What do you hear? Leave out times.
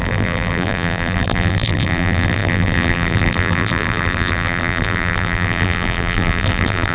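Tow truck's engine running as it reverses slowly over a dirt trail, getting louder as it comes closer, with scattered sharp crackles of twigs and gravel under the tyres.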